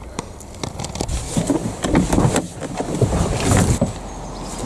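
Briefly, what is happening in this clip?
Car noise: a low rumble with several sharp knocks and clicks scattered through it.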